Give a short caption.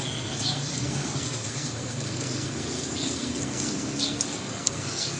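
Street ambience: a steady low traffic hum, with short bird chirps from the trees and footsteps on the paving stones.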